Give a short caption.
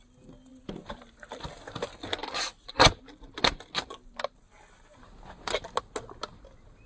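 A freshly caught red-bellied pacu flapping on the fishing line and in the hand.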